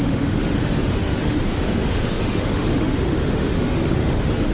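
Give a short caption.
Motorcycle ridden at speed: a loud rush of wind over the microphone.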